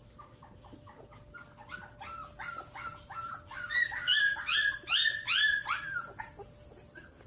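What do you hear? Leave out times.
Husky puppies whimpering.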